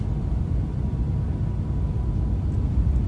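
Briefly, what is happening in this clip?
Steady low rumble of an Airbus A350 airliner cabin on final approach with the landing gear lowered: engine and airflow noise heard from inside the cabin, with a faint steady whine.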